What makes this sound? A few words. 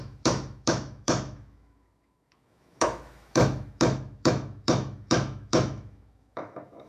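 metal tapping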